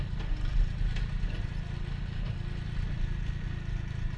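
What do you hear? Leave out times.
Compact tractor engine running steadily while driving a flail mower through brush and nettles, with scattered clicks and a few louder thumps.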